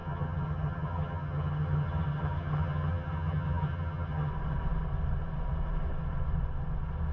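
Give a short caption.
Ford Bronco's engine running steadily as the truck drives slowly along a dirt trail, picked up by a camera mounted on its hood, mostly as a steady low rumble.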